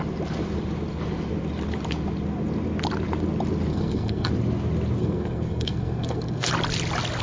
Talloires, France - boats on the lake